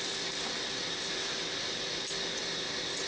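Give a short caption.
Steady faint hiss of room background noise.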